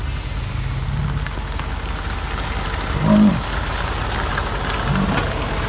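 American bison herd passing close by, one animal giving a short low grunt a little over three seconds in and a weaker one about two seconds later, over the steady hum of an idling car.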